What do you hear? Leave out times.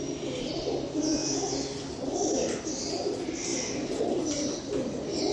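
Homing pigeons cooing in their loft cages, many overlapping coos going on without a break.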